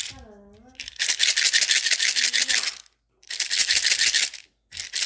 Sound effects > Objects / House appliances
TOONShake-Samsung Galaxy Smartphone, CU Pill Bottle 03 Nicholas Judy TDC
A pill bottle shaking.